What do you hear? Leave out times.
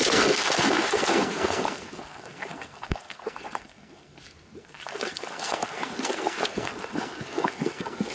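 Lake water splashing and sloshing around a chow chow as it swims and wades with a stick in its mouth.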